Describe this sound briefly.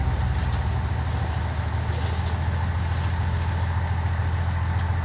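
Crane engine running steadily at a low, even pitch while it holds and lowers a heavy load.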